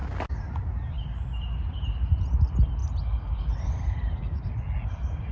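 Outdoor lakeside ambience: several short bird chirps scattered over a steady low rumble.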